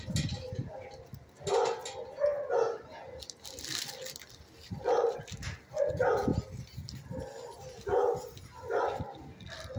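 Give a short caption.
Dogs barking in short, irregular barks, some coming in quick pairs, spread through the whole stretch.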